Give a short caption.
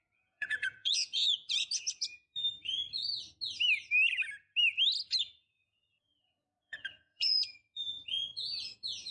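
Female oriental magpie-robin calling.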